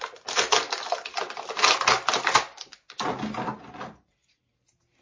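Crinkling and crackling of an action figure's clear plastic packaging tray being handled and pulled apart, dense for about three seconds, with a shorter spell after. It stops a little over three and a half seconds in.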